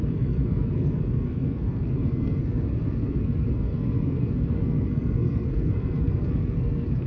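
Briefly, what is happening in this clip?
Steady low rumble inside the cabin of a Boeing 737-900ER, heard from a window seat over the wing on the descent into Newark: its CFM56-7B engines and the airflow over the fuselage, with a faint steady hum on top.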